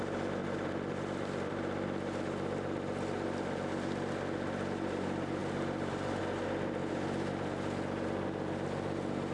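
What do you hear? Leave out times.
Boat engine running at a steady speed, a constant, unchanging drone heard close up from aboard.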